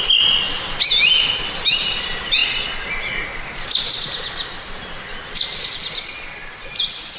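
Songbirds singing: a string of short, high chirping phrases about every second, over faint background hiss, the whole recording fading out gradually.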